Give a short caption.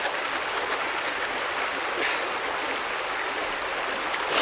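Steady rush of a woodland stream.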